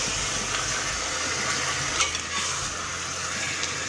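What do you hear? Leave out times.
Seasoned chicken pieces sizzling as they sear in a stainless steel pot while being turned over by hand, with a few knocks and clicks against the pot.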